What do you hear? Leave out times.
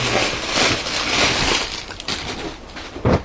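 Cloth rustling as an embroidered suit is handled and unfolded by hand.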